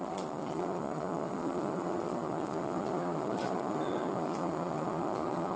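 Steady hum and whirr of a stopped 413/455-series electric train's onboard equipment, with a faint steady tone through it. A few faint clicks are scattered over the top.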